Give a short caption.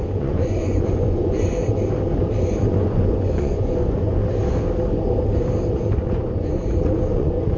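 Wind rushing over a bike-mounted action camera's microphone, with road bike tyres humming on asphalt at speed: a steady low rumble.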